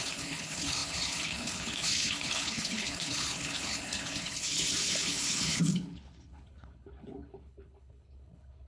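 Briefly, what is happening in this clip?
Bathroom faucet running, its stream splashing over a cupped hand into a ceramic sink.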